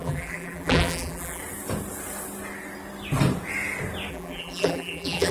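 Engineered-wood headboard panel being handled against the wooden bed frame: a series of knocks and thumps, the sharpest about a second in.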